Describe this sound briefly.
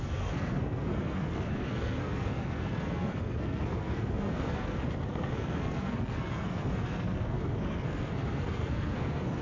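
Steady wind rush on the microphone of a moving Kawasaki Ninja 400 motorcycle, with the bike's parallel-twin engine running underneath.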